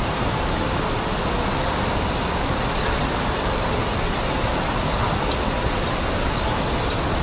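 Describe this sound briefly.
Shallow river running over stones: a steady, even rush of water, with a continuous high chirping of insects over it.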